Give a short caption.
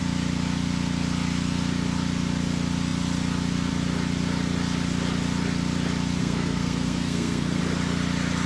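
Pressure washer's small engine running steadily, with a continuous drone, while the wand sprays water.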